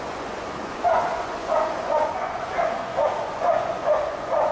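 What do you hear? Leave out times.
Grey Norwegian elkhound baying at a moose it holds at bay.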